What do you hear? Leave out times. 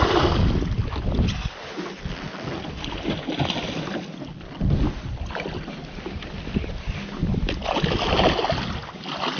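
Wind buffeting the microphone over water moving around a small aluminium fishing boat.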